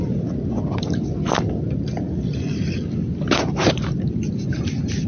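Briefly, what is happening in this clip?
Close handling noise from hands working a fishing line and rig beside the microphone: several sharp clicks and knocks.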